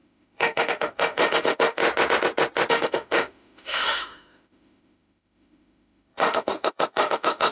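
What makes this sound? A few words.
toy pot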